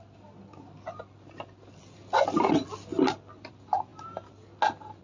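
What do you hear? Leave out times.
Plastic parts of a manual hand-crank juicer being handled and pulled apart: scattered clicks and knocks.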